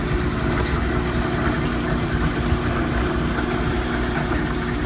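Steady hum of a running reef aquarium's pumps with an even rush of circulating water.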